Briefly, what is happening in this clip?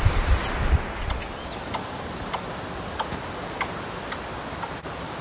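Squirrel scolding with sharp, irregular clicking chucks, irate at an intruder, joined now and then by thin high notes.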